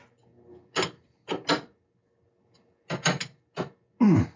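Short, sharp metallic clicks and knocks of a chuck key working the jaw screws of a six-jaw adjustable lathe chuck as the jaws are tightened. The knocks come singly and in pairs, then in a quick cluster about three seconds in.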